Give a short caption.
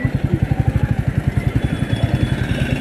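Royal Enfield 350 single-cylinder motorcycle engine running at low speed, with an even, rapid beat of exhaust pulses.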